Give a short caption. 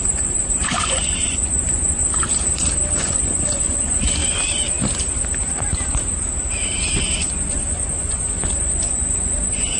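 Crickets trilling steadily at a high pitch.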